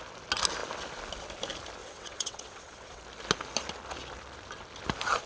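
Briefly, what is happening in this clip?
Metal spoon scraping and knocking against the side of a large pot while curry is stirred over a charcoal fire, with the food sizzling underneath.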